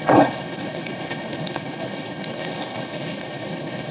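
A single loud thump about a third of a second in, then faint, sparse crackling from corn tortillas heating on a hot flattop griddle.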